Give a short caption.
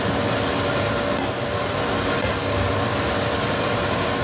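Electric stand mixer running steadily on its lowest speed, its motor giving a constant hum while the beater works flour into a thick butter cake batter. A few sharp knocks break in, from a plastic scoop striking the steel bowls.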